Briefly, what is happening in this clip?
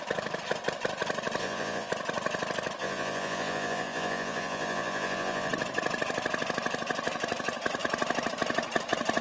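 A 1½ HP John Deere single-cylinder engine on a small John Deere tractor, running steadily with an evenly spaced chugging exhaust beat as the tractor drives along.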